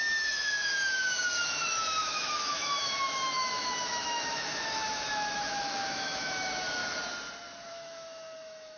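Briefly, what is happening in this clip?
General Electric F110-GE-100 turbofan running on a test stand, a loud roar with a high whine that falls in pitch, holds steady.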